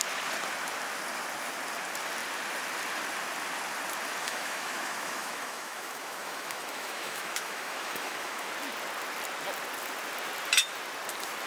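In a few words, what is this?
rain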